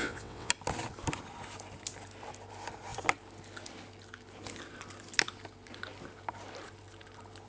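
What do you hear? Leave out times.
Six-week-old cocker spaniel puppy gnawing and crunching on a raw carrot, with irregular small crunches and clicks and short quiet gaps between them.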